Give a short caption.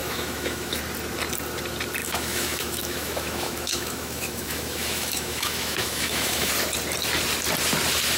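A person quietly chewing and biting food, with scattered small sharp clicks.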